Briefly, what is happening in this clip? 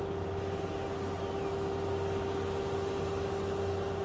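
Farm tractor engine running steadily under load while it drives a rotary tiller through a flooded rice paddy, with a steady high hum over the low engine rumble.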